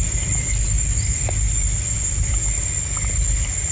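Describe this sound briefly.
Steady high-pitched insect drone over a low rumble, with a few faint scattered clicks.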